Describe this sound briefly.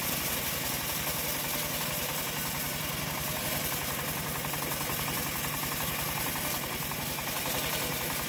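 Homemade bandsaw sawmill running steadily, its blade sawing lengthwise through a large log with a continuous machine drone.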